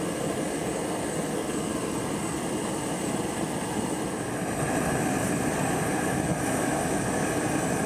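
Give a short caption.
Clayton and Lambert plumber's furnace burner running on vaporized Coleman fuel, a steady rushing noise from the pressurized flame.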